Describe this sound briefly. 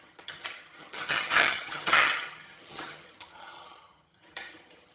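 Stiga table hockey game in play: sharp plastic clacks and rattles in irregular flurries as the rod-mounted players are spun and slid and the puck knocks against players and boards.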